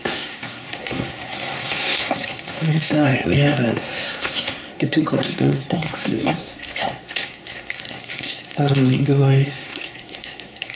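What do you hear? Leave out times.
Close-up hand handling of thin cardboard deck boxes and shrink-wrapped packs: a steady run of soft scrapes, taps and crinkles.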